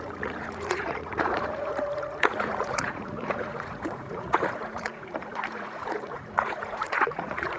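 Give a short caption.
Kayak paddle strokes.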